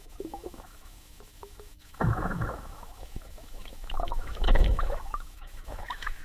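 Sound recorded with the camera underwater in a lake: a steady low rumble of water against the housing, with muffled gurgling swishes about two seconds in and again, louder, around four and a half seconds in.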